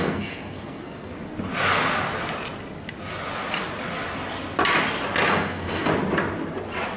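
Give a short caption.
3D-printed plastic model train track pieces being handled and snapped together on a wooden table: irregular clicks, taps and short scrapes of hard plastic, with short pauses between them.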